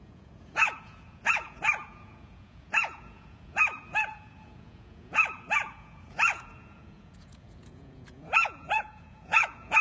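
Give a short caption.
Small white dog barking defensively, sharp high-pitched barks in quick runs of two to four separated by short pauses, kept up without stopping.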